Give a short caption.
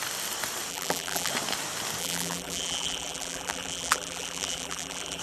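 Night ambience of a streamside camp: a steady hiss of running stream water and insects.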